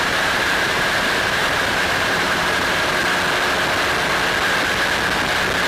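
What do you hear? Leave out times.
Engine of a flexwing microlight trike in cruising flight: a steady drone under loud wind rush on the microphone.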